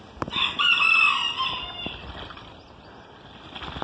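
A rooster crowing once, a single pitched call of about a second and a half, just after a short click.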